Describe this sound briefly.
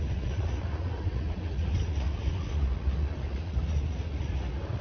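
Empty coal train's hopper cars rolling past: a steady low rumble of steel wheels on the rails.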